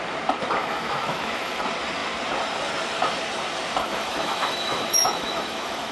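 Wheels of vintage Southern Railway passenger coaches rolling slowly past, knocking irregularly over rail joints and pointwork. A short high squeal from the wheels about five seconds in.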